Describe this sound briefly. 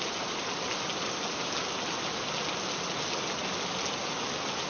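Steady rain falling: an even hiss with the patter of many drops, unchanging throughout.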